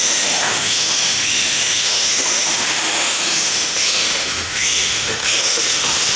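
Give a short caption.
Electric R/C monster trucks racing on a concrete floor: a continuous high motor-and-gear whine that rises and falls several times as the trucks speed up and slow down, over a steady hiss of tyres on the concrete.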